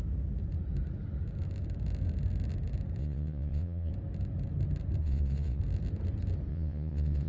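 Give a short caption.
Steady low rumble of a car's engine and tyres heard from inside the cabin while driving slowly in city traffic.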